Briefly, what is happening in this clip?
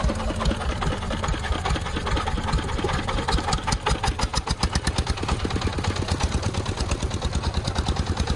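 Single-cylinder horizontal diesel engine of a three-wheeled công nông truck running with a rapid, even chugging beat, with a mini excavator's engine also working.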